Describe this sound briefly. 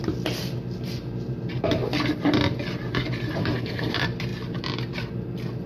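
A spoon clinking and scraping against a plastic mixing bowl while a marinade is stirred, in scattered short knocks.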